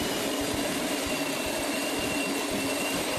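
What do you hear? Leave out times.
Electric floor grinding machine running steadily with diamond pads on wet marble: a constant machine hum.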